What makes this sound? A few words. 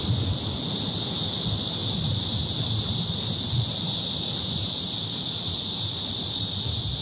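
cicada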